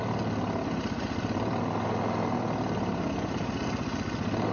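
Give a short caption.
ATV (quad) engine running at a steady pace while riding through snow, with an even engine note that does not rev up or die down.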